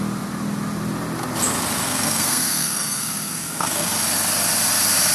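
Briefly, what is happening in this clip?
Homemade scrap-built engine, a small steam-engine design driven by compressed air from a compressor, starting up: a few clicks.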